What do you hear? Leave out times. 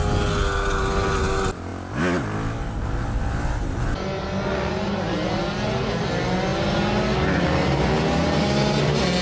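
Small motard motorcycle engine running at speed.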